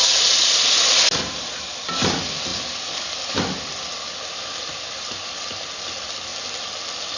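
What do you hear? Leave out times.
Chopped tomatoes, mint, onions and eggplant sizzling in hot oil in an aluminium pot while a wooden spoon stirs them, knocking against the pot a few times.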